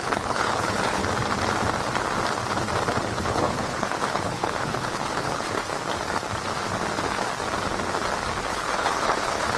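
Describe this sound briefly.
Heavy rain falling steadily during a thunderstorm.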